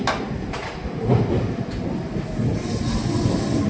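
Meitetsu 6800-series electric train at the platform: a few sharp clicks in the first two seconds, then a hiss and a steady whine that grow toward the end.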